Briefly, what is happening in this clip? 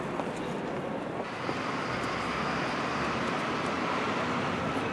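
Busy city street noise with traffic.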